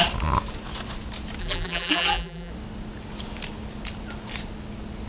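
Old dog with congestive heart failure coughing: a short harsh cough right at the start and a louder one about one and a half seconds in, the cardiac cough of her failing heart.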